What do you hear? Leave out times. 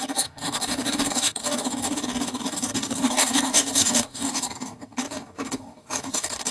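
Rough scraping and rasping of a tool working a steel blade, in uneven stretches with short pauses.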